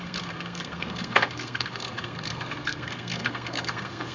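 Small metal clicks and clinks of a socket wrench being worked on bolts under an engine, with one louder metallic clack about one and a half seconds in, over a low steady hum.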